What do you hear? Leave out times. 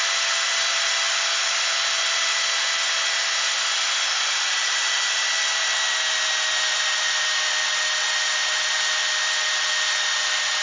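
Milwaukee portable bandsaw running with a steady motor whine while its blade cuts a bar of 3/16-inch O1 tool steel.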